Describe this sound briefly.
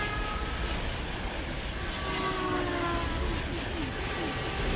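A train rushes past.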